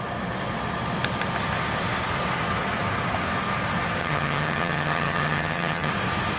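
Antonov An-124's four Progress D-18T turbofan engines running steadily on the runway: a low, even rumble with a faint steady whine above it.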